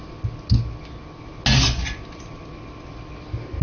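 Metal slotted spoon knocking against a cast-iron wok and a glass dish as boiled potatoes are scooped out and set down, with the wet sound of broth. There are three sharp clinks, the loudest near the end.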